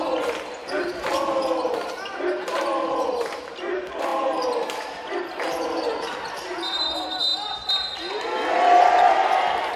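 A basketball dribbled on a hardwood gym floor, with sharp bounces that echo in the hall. Under it, voices chant in rhythm, swelling about once a second, and grow loudest near the end as a shot goes up.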